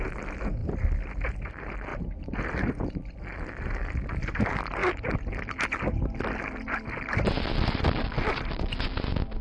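Muffled water sloshing and gurgling against a waterproof camera, with frequent small knocks and bumps on its case. About three-quarters of the way through, the sound turns brighter and hissier.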